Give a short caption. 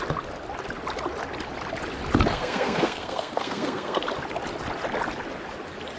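Fast-flowing river rushing.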